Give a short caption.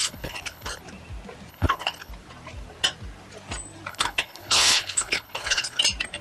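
Ratchet clicking on a differential's pinion yoke nut.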